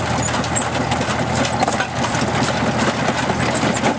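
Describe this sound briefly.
Belt-driven antique rock crusher running under the power of a Farmall tractor engine: a steady engine drone with a fast, even knocking from the machine.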